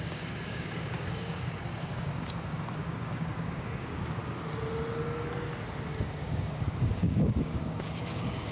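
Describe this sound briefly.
Road traffic passing through an intersection.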